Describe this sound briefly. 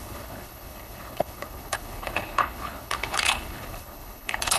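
Hard plastic clicking and clattering as Lego bricks and the hinged dividers of a plastic storage case are handled: about a dozen irregular taps and short rattles.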